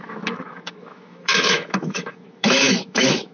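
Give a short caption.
Scattered clicks and knocks of a stick blender and gloved hands against a stainless steel stockpot.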